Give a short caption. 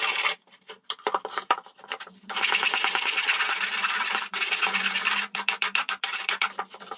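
Scattered light knocks and clicks.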